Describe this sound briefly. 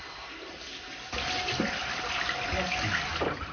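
Water running from a tap into a sink.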